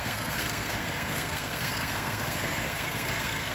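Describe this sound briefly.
John Deere 420 crawler's two-cylinder engine running steadily.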